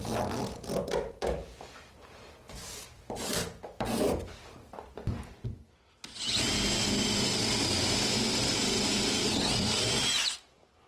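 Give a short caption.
Scuffing and small knocks.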